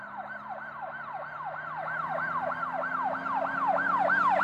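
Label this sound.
siren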